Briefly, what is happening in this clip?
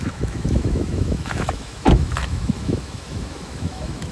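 Handling and rustling noise with scattered knocks as someone climbs out of a 2023 Buick Encore GX.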